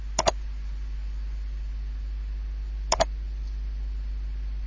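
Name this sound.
computer mouse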